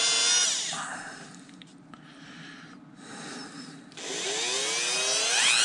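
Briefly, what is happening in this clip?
Dremel rotary tool spinning a wooden-stick cotton swab charged with green jeweler's rouge, polishing the bore of a baitcast reel's pinion gear.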